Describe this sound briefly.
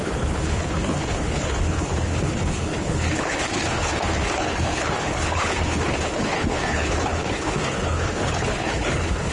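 Water running steadily through a switched-on gold-recovery rig, with scattered small clicks.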